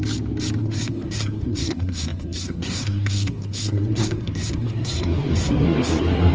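Hand ratchet clicking as fasteners on the engine are run down, an even patter of about four clicks a second that thins out and stops around five seconds in, over a steady low hum.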